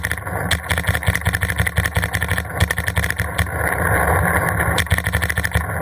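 Paintball marker firing close up in a rapid, continuous stream of shots, several a second, over a steady rushing noise.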